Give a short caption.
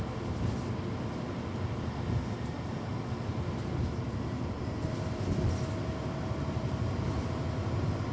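Inside a 2010 NABI 40-SFW transit bus under way: the Cummins ISL9 diesel engine running steadily with a low rumble of engine and road noise, through its ZF Ecomat six-speed automatic transmission. Scattered clicks and knocks of body rattle come through.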